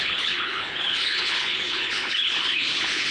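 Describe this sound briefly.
A flock of exhibition budgerigars chattering and warbling together in a steady, dense twitter.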